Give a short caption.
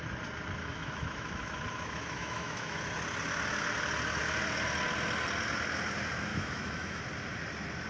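A delivery truck drives past close by.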